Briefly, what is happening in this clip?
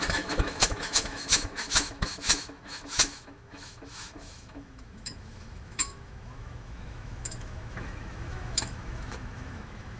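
1928 Fairbanks-Morse 2 hp type Z hit-and-miss stationary engine running, with fast, slightly irregular firing and clatter.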